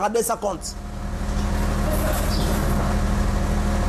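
A man's speech breaks off about a second in. A low, steady engine hum then swells up and holds, like a motor vehicle running close by.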